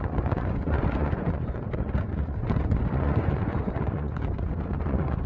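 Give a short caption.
Wind buffeting the microphone aboard a sailing catamaran under way: a loud, steady rushing noise with a heavy low rumble.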